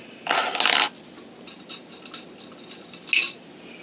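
Metal crochet hooks clinking and rattling against one another in a jar as one is put back and another picked out. There is a short rustle, then a sharp clink about half a second in and another clink near the end.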